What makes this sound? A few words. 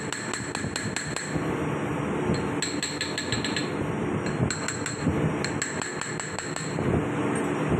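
hammer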